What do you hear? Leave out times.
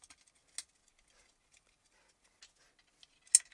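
Scattered small clicks and taps of a hex key and screws as a mudguard is fastened loosely to a bicycle fork by hand.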